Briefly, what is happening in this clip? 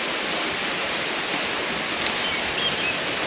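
Steady, even hiss of outdoor riverbank ambience with no distinct events: background noise beside a flowing river.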